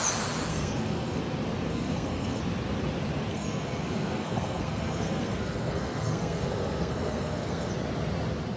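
Mountain stream water rushing steadily over rocks, with a few faint high chirps over it.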